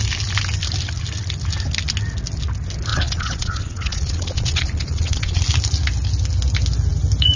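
Water gushing and splattering from the open end of a PVC pipe under supply pressure, spraying against a hand and a cloth held over the flow. Near the end a short, steady high-pitched tone sounds over the water.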